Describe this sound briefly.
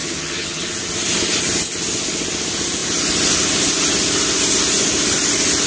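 Harbor Freight Black Widow paint spray gun hissing steadily as compressed air atomises paint onto a bumper, with small dips between passes.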